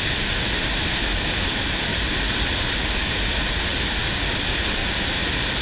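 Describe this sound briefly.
Steady rush of a fast-flowing mountain stream.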